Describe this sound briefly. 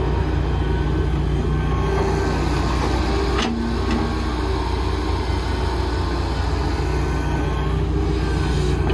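Excavator's diesel engine running steadily while working, with a few sharp knocks and clanks.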